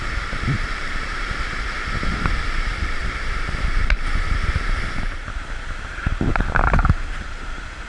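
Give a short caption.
Steady rushing hiss of swollen whitewater rapids.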